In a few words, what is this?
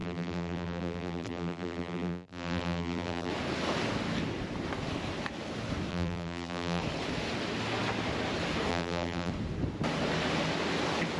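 wind and waves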